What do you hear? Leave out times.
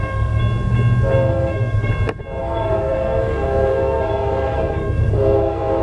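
Amtrak Silver Star locomotive's air horn sounding for a grade crossing: several long blasts with short breaks and one short blast, over the low rumble of the approaching train.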